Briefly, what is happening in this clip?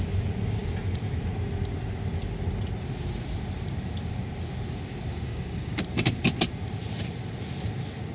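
Car engine and road rumble heard from inside the cabin as the car creeps forward.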